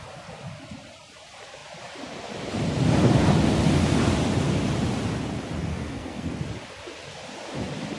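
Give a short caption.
Sea surf: waves breaking and washing up the shore.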